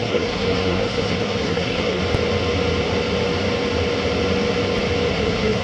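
A machine running steadily: an even hiss with a constant mid-pitched hum.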